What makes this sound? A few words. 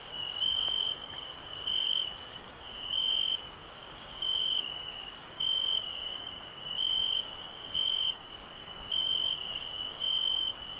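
cricket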